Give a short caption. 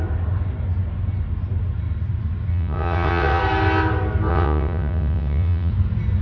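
Nathan K5LA five-chime air horn on a CSX GE CW44AH locomotive sounding for a grade crossing.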